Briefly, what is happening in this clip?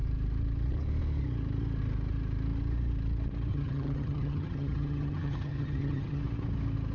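BMW R1250GS motorcycle's boxer-twin engine running steadily while riding.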